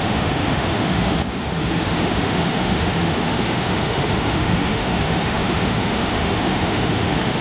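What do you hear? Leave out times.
Waterfall rushing in a steady, even roar of falling water.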